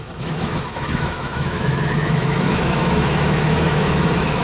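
Air-cooled flat-four engine of a 1972 VW Variant with twin Solex carburettors catching and building up over the first second or two into a steady fast idle. It idles high because the throttle stop screws have been turned well up to keep the engine running.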